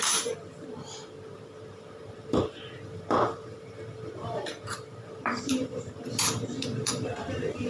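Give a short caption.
Stone pestle knocking in a stone mortar, with a metal spoon clinking against the stone.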